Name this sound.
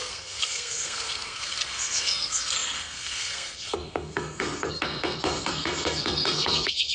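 birds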